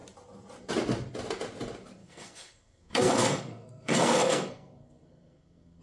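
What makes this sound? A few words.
engine starter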